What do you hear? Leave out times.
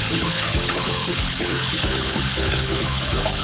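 Cumin and whole spices sizzling in hot ghee.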